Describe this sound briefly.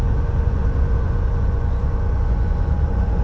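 Volvo semi truck on the road: steady low engine drone and road noise.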